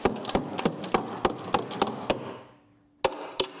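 Small hammer tapping quickly along the rusted steel sill of a Citroën Picasso, about three strikes a second, with a short pause just before the end: probing how far the rot has spread through the sill.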